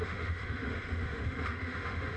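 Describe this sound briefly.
Snowboard base sliding and scraping over snow, heard from a camera mounted on the board itself: a continuous rough hiss over a low rumble, with snow spraying against the camera.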